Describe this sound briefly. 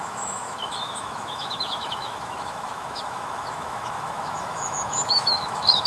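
Small songbirds chirping in scattered short runs.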